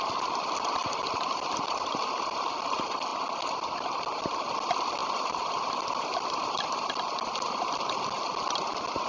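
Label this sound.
rain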